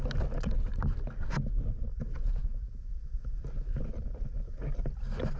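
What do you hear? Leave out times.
Water sloshing and splashing, with many short knocks, clicks and scrapes from gear being handled.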